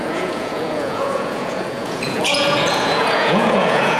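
Crowd noise in a school gymnasium during a basketball game: a steady chatter of spectators that rises into louder crowd shouting about halfway through, with sneakers squeaking on the hardwood as play resumes.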